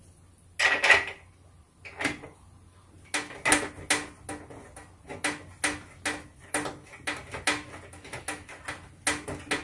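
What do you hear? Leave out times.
Foldable aluminium laptop table's side mouse tray being handled: a scraping rattle.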